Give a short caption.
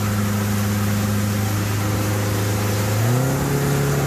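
Mercury F150 four-stroke outboard driving a water-jet unit, heard from the boat's cockpit at speed.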